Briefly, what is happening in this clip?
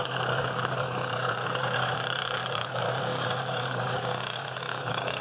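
Scroll saw running and cutting a ring from a segmented wooden bowl blank: a steady motor hum under the even buzz of the reciprocating blade in the wood.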